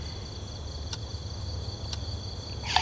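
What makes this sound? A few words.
insects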